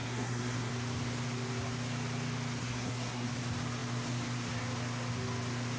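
Steady loud drone of large electric fans running: a constant low motor hum under a wide rushing of air.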